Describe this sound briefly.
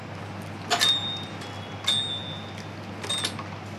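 Metal clinks from a stand mixer's stainless steel bowl and fittings being handled.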